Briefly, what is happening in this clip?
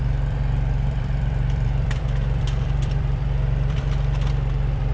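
Excavator engine idling steadily with a low, even hum, while stiff plastic spiral hose wrap is worked around hydraulic hoses, giving a few clicks and short scratchy rustles now and then.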